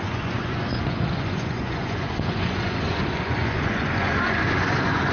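Steady road-traffic noise, with a single sharp click about two and a half seconds in.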